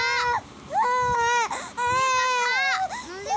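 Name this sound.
baby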